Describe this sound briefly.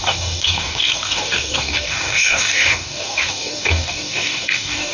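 Close-miked chewing of a large momo, with irregular short mouth smacks and clicks.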